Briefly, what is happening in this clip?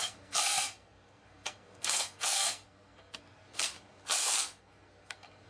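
Milwaukee cordless impact driver firing in about a dozen short, irregular bursts as it snugs down the hub-bearing-to-knuckle bolts in a crisscross pattern.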